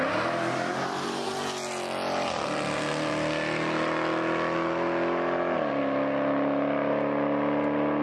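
A Dodge Hellcat and a motorcycle accelerating hard in a roll race. One engine note climbs steadily in pitch and drops sharply at upshifts about two and a half and five and a half seconds in, then climbs again.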